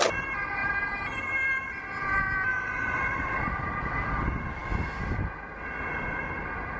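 Emergency vehicle siren sounding steadily over low street traffic noise.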